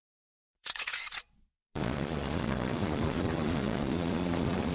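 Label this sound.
motorcycle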